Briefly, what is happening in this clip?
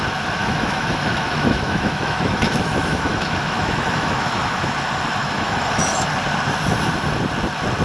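Steady wind rush over the microphone of a camera mounted on a road bicycle ridden at about 22 mph, with road noise underneath.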